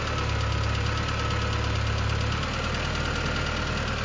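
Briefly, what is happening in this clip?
Tractor engine running steadily.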